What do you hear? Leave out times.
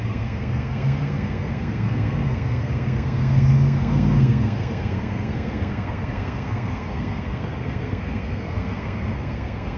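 Steady city traffic noise, with one motor vehicle passing.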